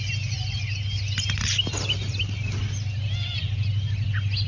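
Many small birds chirping at once, a dense overlapping chorus of short calls, over a steady low hum.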